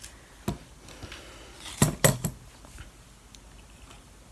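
A few light clicks and knocks of small hard doll parts being handled and posed, a 3D-printed jointed fox cub figure moved on a doll's lap; the loudest pair comes about two seconds in.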